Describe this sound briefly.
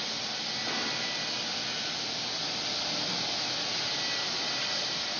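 Woodmaster ten-head CNC mortising machine running, its cutting heads routing mortises into wooden chair parts: a steady, loud machining noise.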